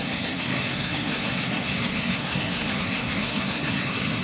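Moose liver frying in a pan, a steady even sizzle over a constant low hum.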